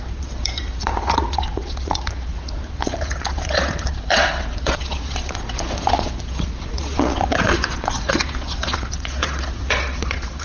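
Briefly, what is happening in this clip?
A dog gnawing a raw lamb leg bone.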